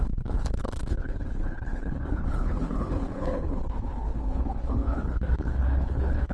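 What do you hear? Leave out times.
Police car siren wailing, rising quickly and falling slowly in long cycles, heard from inside the pursuing patrol car over a loud low rumble of the car on the road.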